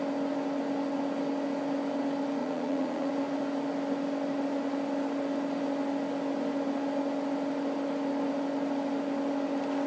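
A steady, unchanging hum over a soft hiss.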